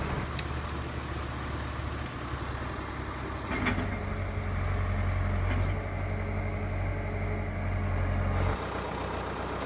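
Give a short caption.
Diesel engine of a Ford County 754 timber tractor running steadily.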